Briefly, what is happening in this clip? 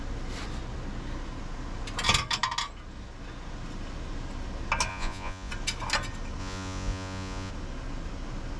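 Metal clinking and rattling in several short clusters, like tools or steel parts being handled, over a steady low rumble.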